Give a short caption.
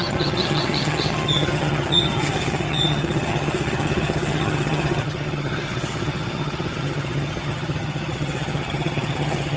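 Small step-through motorbike engine running steadily at low speed as the bike creeps along.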